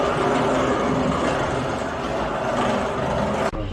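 Steady outdoor street ambience dominated by road traffic noise, cutting off abruptly near the end.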